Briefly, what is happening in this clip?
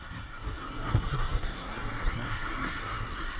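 Surf washing on the beach with wind buffeting the microphone.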